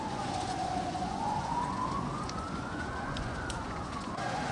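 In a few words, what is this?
siren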